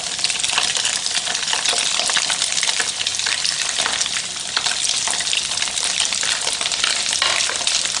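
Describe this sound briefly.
Bread slices topped with an egg-and-fish masala shallow-frying in hot oil in a non-stick pan: a steady, crackling sizzle.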